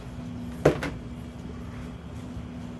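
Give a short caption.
A computer power supply's metal case being handled and taken apart on a tabletop: about five separate clunks and clicks of metal and plastic parts, with a steady low hum underneath.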